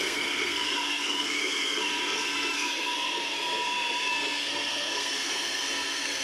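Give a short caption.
Electric drive motors and gearing of an RC scale crawler loader whining steadily as it works.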